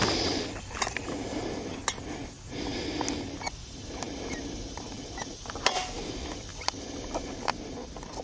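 Scattered clicks and knocks over rustling as a chainsaw is handled, its engine not running.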